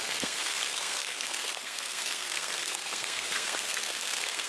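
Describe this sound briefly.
Steady rain falling on wet leaves and forest floor, with a few sharper drop ticks.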